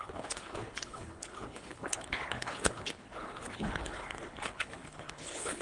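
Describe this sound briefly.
A small plastic packet of spicy konjac strips crinkling and clicking as it is torn open and squeezed at the mouth, with the konjac being bitten and chewed.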